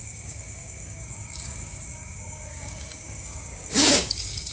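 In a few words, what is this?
dog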